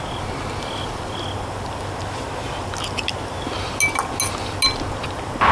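A metal fork clinking against a ceramic bowl, a handful of short sharp clinks between about three and five seconds in.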